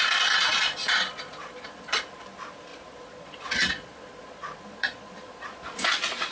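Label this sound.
metal shelf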